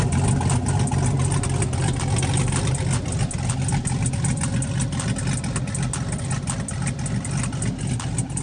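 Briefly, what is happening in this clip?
Car engine idling steadily, a loud, even low drone with no clear revs.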